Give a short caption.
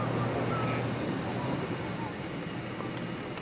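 Car road noise heard from inside the cabin: a steady low engine hum under tyre and road rush.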